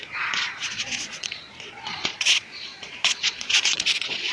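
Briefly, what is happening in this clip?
Handling noise from a phone being moved about while filming: scratchy rubbing and scraping on the microphone with sharp clicks.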